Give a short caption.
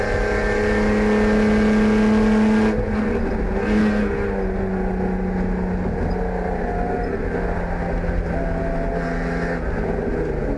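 BMW E30 race car's engine heard from inside the cabin, running hard under load with its pitch climbing slowly through each gear.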